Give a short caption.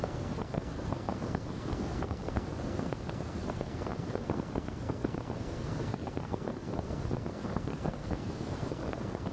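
Steady wind buffeting the microphone of a camera on a moving car, mixed with the rumble of the car running along the road.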